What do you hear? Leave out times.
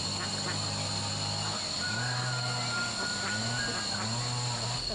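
White domestic ducks quacking repeatedly, in runs of short calls with pauses between.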